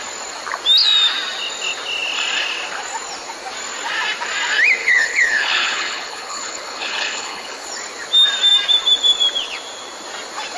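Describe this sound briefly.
Several birds calling outdoors: short whistled notes that slide up and down, with runs of quick repeated chirps.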